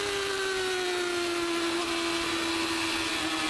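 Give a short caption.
Formula 1000 race car's 1000 cc motorcycle engine at high revs, heard from the car itself.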